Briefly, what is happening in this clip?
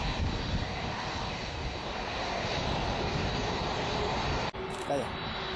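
Jet engines of a Spanair Airbus A320 spooling up to takeoff thrust.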